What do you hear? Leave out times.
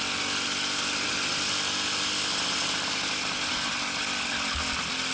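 Briggs & Stratton LO206 single-cylinder four-stroke kart engine running under way over a steady hiss.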